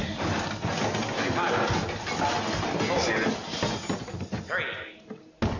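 Soundtrack of a short comedy video clip: a person's voice over a dense, clattering, noisy background, followed by one sharp knock just before the end.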